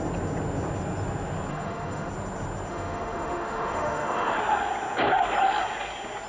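Steady road and engine noise heard inside a moving car, slowly fading, with one sharp bang about five seconds in followed by a short ring.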